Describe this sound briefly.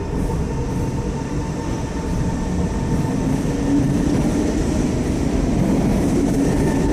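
SMRT Kawasaki C151 metro train pulling out along the platform: motor hum and wheels running on the rails.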